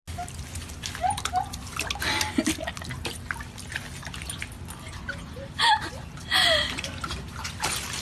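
Water sloshing and dripping in a shallow stone trough as a dog wades through it, with scattered small clicks, a few short squeaky calls, and a sharp louder sound about five and a half seconds in.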